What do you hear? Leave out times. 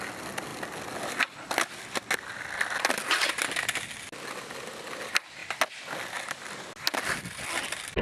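Skateboard wheels rolling on a rough concrete street, with repeated sharp pops and clacks of the board during flatground flip tricks.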